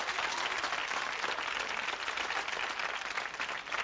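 Live studio audience applauding: a dense, continuous clapping of many hands.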